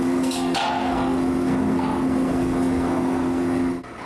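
Construction-site machinery running with a steady drone of two held low tones. A few knocks sound about half a second in.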